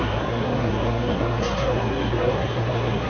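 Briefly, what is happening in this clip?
Steady low mechanical hum with an even background noise, unchanging throughout, and a couple of faint light ticks.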